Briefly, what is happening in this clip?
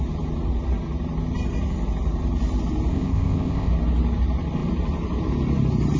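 A heavy International 9900 tractor-trailer's engine brake (jake brake) running as it descends a hill: a loud, rough, low engine rattle, heard from inside a car following close behind.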